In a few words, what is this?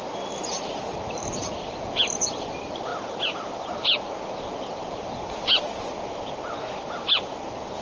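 bird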